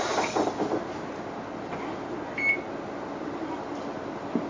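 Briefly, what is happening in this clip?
Interior running sound of a Mitsubishi Fuso Aero Midi KK-MK23HM route bus moving slowly in traffic.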